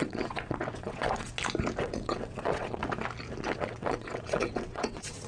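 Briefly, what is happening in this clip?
Close-miked chewing of big mouthfuls of cheesy pizza and bread: a constant, irregular crackle of crunching and wet mouth clicks.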